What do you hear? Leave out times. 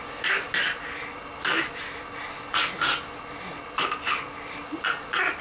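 A baby giving short put-on coughs over and over as a way of 'talking', about a dozen and a half at uneven spacing, some in quick pairs.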